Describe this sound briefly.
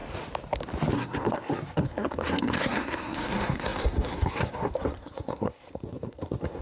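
Hurried movement on a carpeted floor: irregular thumps, knocks and rustling as someone kneels and shuffles about, with handling noise from the phone held close to the floor.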